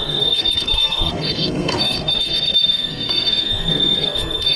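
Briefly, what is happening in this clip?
Disposable mask production machine running: a steady high-pitched whine over the mechanism's hum, with irregular clicks and knocks.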